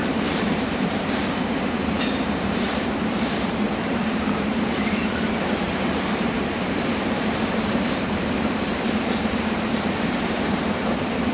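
Freight train of loaded double-deck car-carrier wagons rolling past at a steady speed: a continuous even rumble of wheels on rail, with a few faint clicks in the first half.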